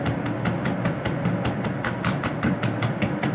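Fingertips rapidly patting the skin of the neck in a tapping massage: a quick run of light taps, about six a second.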